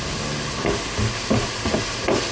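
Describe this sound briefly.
Wooden spatula stirring chopped onions in a non-stick frying pan, knocking and scraping against the pan.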